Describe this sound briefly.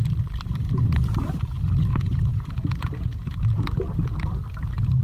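Underwater ambience: a steady, muffled low rumble of moving water, with faint scattered clicks.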